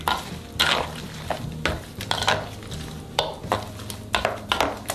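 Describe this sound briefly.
Kimchi seasoning of blended chili paste and cooked flour paste being stirred together with sliced onion and scallions in a bowl, an irregular run of short scrapes.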